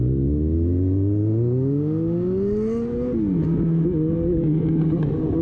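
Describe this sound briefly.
Yamaha XJ6's 600 cc inline-four engine pulling away and accelerating through the gears.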